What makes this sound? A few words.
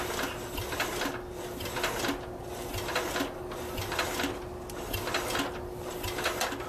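tractor engine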